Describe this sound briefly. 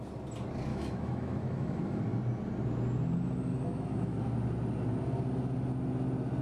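New Flyer D40LF transit bus heard from inside the cabin.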